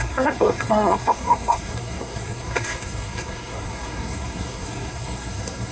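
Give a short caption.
Domestic hens clucking now and then while feeding.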